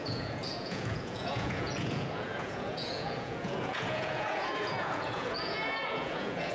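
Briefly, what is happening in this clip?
Basketball bouncing on a hardwood gym floor during play, with players' and spectators' voices echoing through a large hall.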